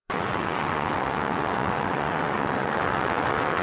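Steady hiss of highway traffic, cutting in abruptly just after the start.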